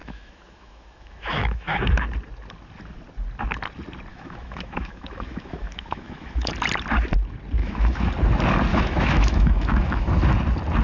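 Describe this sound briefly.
Sea water sloshing and splashing around a waterproof action camera at the surface.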